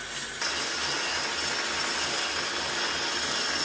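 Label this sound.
sanding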